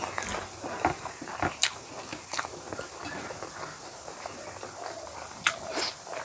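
Close-miked chewing and wet mouth sounds of someone eating rice and curried duck egg by hand, with small clicks and scrapes of fingers on a steel plate. A bite into the egg comes near the end.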